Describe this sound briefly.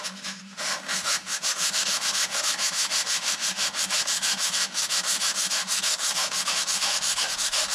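Sandpaper rubbed rapidly back and forth over a Honda Gold Wing GL1500's front brake disc, scuffing the disc surface to remove any glazing.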